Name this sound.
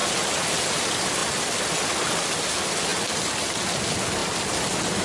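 rain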